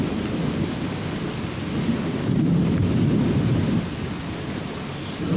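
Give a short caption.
Thunder rumbling over steady rain.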